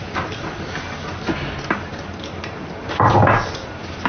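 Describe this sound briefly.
Chopsticks and tableware clinking lightly against a plate and hotpot as rolled pork slices are placed into the pot.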